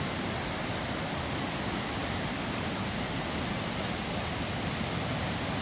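A rain-swollen stream and waterfall rushing, one steady, unbroken noise of heavy flowing water. The water is running very high after days of rain: the waterfall is raging.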